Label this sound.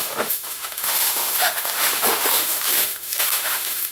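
packaging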